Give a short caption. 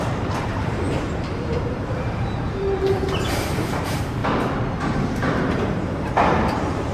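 Metal factory ambience.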